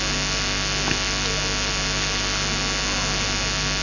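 Steady electrical mains hum with a faint hiss, picked up through the microphone and sound system, with one faint tick about a second in.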